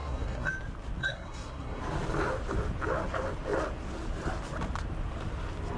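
Wind rumbling on the microphone, with two brief high metallic clinks about half a second in.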